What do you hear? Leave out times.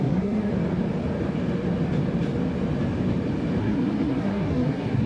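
CP Intercidades train of Sorefame and Corail coaches behind a 5600-series electric locomotive, rolling slowly past while braking to a stop.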